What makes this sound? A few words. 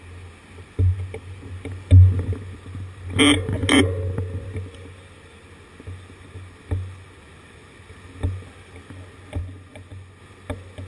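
cough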